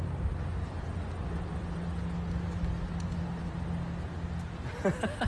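Low, gusty rumble of wind buffeting a phone's microphone. Near the end, a short loud burst of a man's voice.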